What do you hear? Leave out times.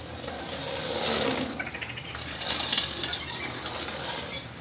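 Electric-longboard-powered go-kart rolling over brick paving.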